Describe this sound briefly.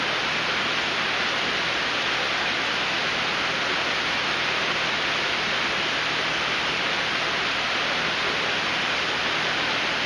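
Steady rushing hiss of aquarium water and filtration running, even and unbroken throughout.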